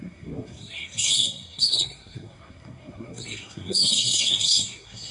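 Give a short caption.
Small parrots chirping and chattering in high, quick bursts.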